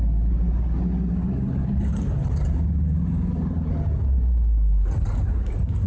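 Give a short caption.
Bogdan A09204 city bus heard from inside the cabin while driving: its diesel engine pulls with a heavy low rumble, its pitch climbing and dropping as it works through the gears.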